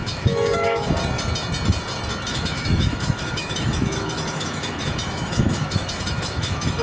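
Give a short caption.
A diesel locomotive runs past with a steady rumble. After a cut, an approaching Coaster commuter train sounds its horn in four blasts.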